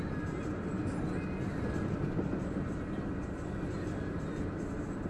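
Steady engine and road noise of a transport vehicle heard from inside the cab while driving at speed.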